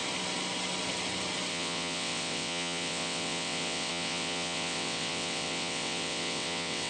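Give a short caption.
Band sawmill blade cutting lengthwise through a large teak log, running steadily with a constant low hum from the mill's drive under the hiss of the cut.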